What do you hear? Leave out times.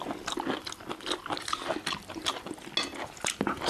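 Two people eating stir-fried noodles: slurping noodles and chewing, with many sharp wet mouth clicks and a few longer slurps.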